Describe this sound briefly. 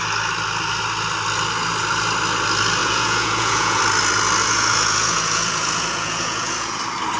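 Tractor diesel engine running steadily under load as it pulls a tillage implement through soil.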